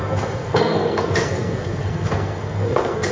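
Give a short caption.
Drip bag coffee packaging machine running.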